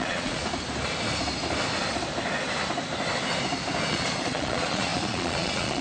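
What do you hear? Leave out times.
Long freight train of container wagons passing a level crossing at speed, with a loud, rapid clickety-clack of wheels over the rail joints.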